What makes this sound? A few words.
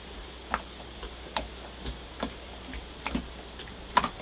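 clicks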